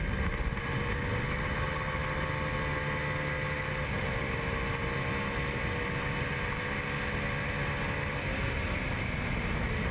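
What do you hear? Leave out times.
Twin-cylinder racing motorcycle engine at race pace, heard from the bike's own onboard camera with heavy wind rush.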